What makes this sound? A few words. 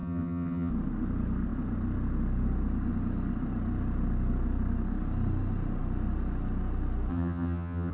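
room noise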